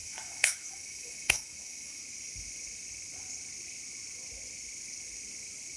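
Crickets chirring steadily in the background, with two sharp taps of a marker on a whiteboard about a second apart, half a second in.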